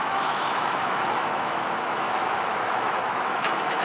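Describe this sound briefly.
BMX bike tyres rolling over skatepark concrete, a steady rushing noise.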